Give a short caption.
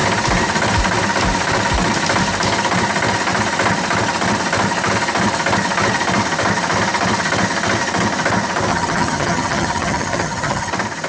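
Tractor engine idling with a steady, even knocking beat.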